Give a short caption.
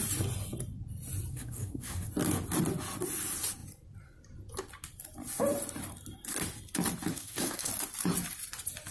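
Clear plastic shrink-wrap being torn and peeled off a cardboard box, crinkling and rustling in irregular bursts as the box is handled.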